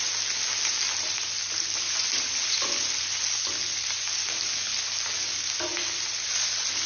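Whole shell-on prawns sizzling in hot oil in a wide paella pan: a steady frying hiss, with a few light clicks of metal tongs as the prawns are moved and turned.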